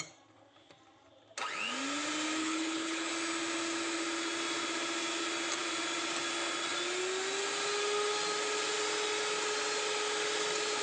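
Electric hand mixer with twin beaters starting up about one and a half seconds in. Its motor whine climbs quickly, then runs steady, and steps up a little in pitch about two-thirds of the way through as it beats powdered sugar into an egg-and-oil cake batter.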